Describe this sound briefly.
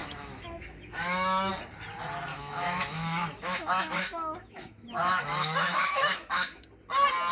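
Domestic geese honking in a string of loud calls, coming in several bouts with short pauses between them.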